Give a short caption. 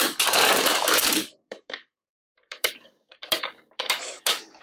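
Small magnetic balls clicking and rattling against each other as they are handled and snap into place, in quick bursts of sharp clicks separated by short pauses.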